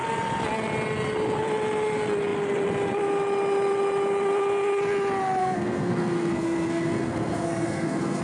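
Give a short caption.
Yamaha R6 600cc inline-four engine at high revs under racing load.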